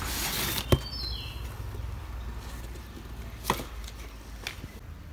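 Handling noise from a boxed plastic pond filter and its cardboard and bubble-wrap packaging: rustling in the first second, then a few sharp knocks, two close together near the start and one more about halfway through.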